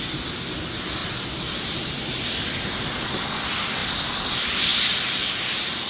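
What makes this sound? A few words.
engine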